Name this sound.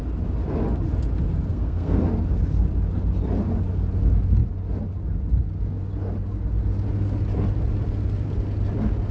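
engine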